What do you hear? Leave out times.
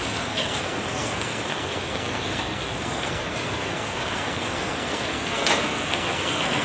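Steady outdoor hiss of leaves and surroundings with a few faint, short bird chirps.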